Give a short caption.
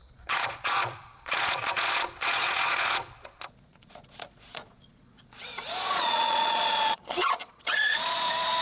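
Cordless drill working into a pressure-treated 2x6 beam and 4x4 post in several bursts, its motor whine rising and dipping as the bit loads up in the wood.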